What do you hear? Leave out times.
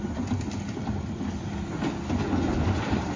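Dennis Elite 6 refuse truck running at the rear while its Terberg bin lifters cycle, tipping wheelie bins of mixed recycling into the hopper. A steady engine and hydraulic drone sits under repeated knocks of bins on the lifters and recycling clattering in.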